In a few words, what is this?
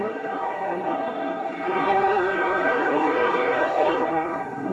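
train horn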